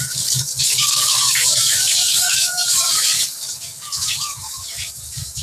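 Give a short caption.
Water pouring from a watering can over stacked plastic oyster-mushroom bags, splashing and running down them.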